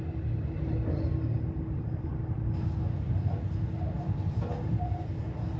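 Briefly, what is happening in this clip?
A locomotive-hauled train running along the track, heard from an open platform on board: a steady low rumble of engine and wheels with a constant hum.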